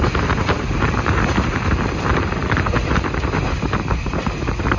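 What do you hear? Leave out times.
KiHa 40 diesel railcar running, heard from inside the car at an open window: steady engine and wheel-on-rail noise with scattered small clicks, under rushing wind.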